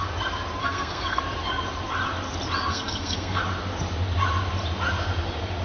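Diesel engine of a CFR LDE (class 60-type) diesel-electric locomotive running with a steady deep rumble as it creeps forward on shunting duty. Short high-pitched squeals come and go on and off over it.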